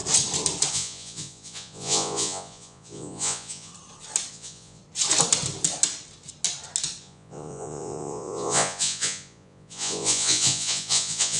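A dog growling and grunting in play, with claws clicking and scrabbling fast on a hardwood floor as it prances about. One longer, steady growl comes about two-thirds of the way through.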